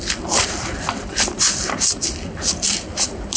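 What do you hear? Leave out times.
Gloved hands scraping and rustling at the gap along the bottom log of a log wall, stuffing caulking into the crack.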